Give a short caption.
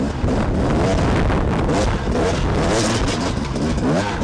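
Enduro dirt bike engine revving hard and dropping back again and again as the rider accelerates and brakes through the course, with rough noise from the track and wind over the helmet-mounted microphone. Very loud throughout.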